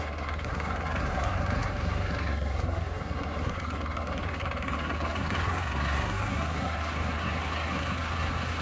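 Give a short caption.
Yanmar mini dump carrier's diesel engine running as the carrier is driven.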